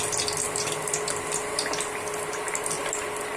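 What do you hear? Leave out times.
Cabbage pakoras deep-frying in hot oil in a frying pan: a steady sizzle with dense crackling, over a steady hum.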